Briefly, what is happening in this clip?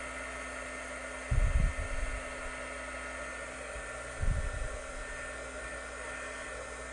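Handheld electric heat gun running steadily, blowing hot air with a light motor whine to shrink heat-shrink tubing over a soldered wire joint. Three short low bumps break in.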